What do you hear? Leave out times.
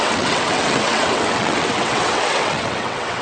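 Small Lake Michigan waves breaking and washing up a sandy beach.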